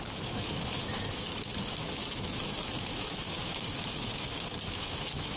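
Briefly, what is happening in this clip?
Heavy rain hitting a car's roof and windshield, heard from inside the cabin: a steady hiss dotted with many sharp ticks of individual drops.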